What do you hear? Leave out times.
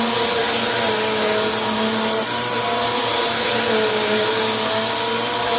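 Bissell PowerForce upright bagless vacuum cleaner running over carpet with a steady motor hum.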